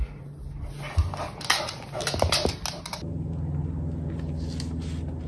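Small clicks and rustles, then, about two-thirds in, a steady low hum sets in under the faint rustle of shoelaces being pulled and tied on canvas high-top sneakers.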